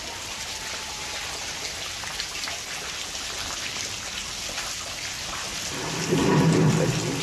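Heavy rain falling steadily as a downpour, a constant hiss. About five and a half seconds in, a louder low rumble swells for a second or so and then fades back into the rain.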